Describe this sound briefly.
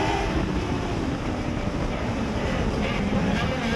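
Mod Lite dirt-track race car's engine at racing speed, heard from inside the cockpit.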